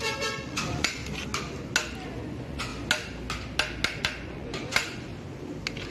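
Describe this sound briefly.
Metal spoon knocking and scraping against a large metal biryani pot as rice is scooped into a plastic box, in irregular sharp clinks.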